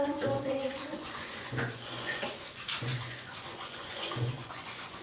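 Wet hands rubbing and squishing soap-producing tree fruits with water, working up a lather. A woman's voice is heard briefly at the start.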